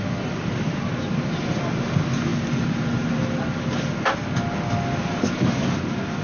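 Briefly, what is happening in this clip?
Cabin ambience of a Boeing 737-800 during boarding: a steady hum from the cabin air system under a murmur of passengers' voices, with a few sharp knocks and clicks.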